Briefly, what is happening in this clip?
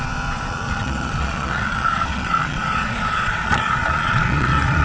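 Garden-railway model locomotive running along its track: a steady mechanical whine from its drive over a low rattling rumble of wheels on rail.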